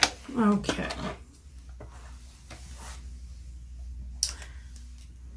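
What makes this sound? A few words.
sewing machine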